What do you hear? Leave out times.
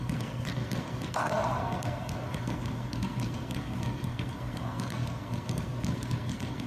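Size 2 mini soccer ball being juggled: a steady run of light taps as foot meets ball, with a few louder knocks now and then, over a low steady hum.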